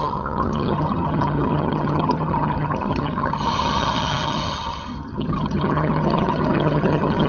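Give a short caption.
Scuba diver breathing through a regulator underwater.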